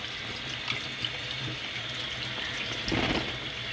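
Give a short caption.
Kitchen tap running into a stainless-steel sink, a steady splashing hiss.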